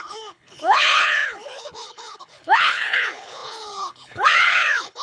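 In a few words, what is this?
baby laughter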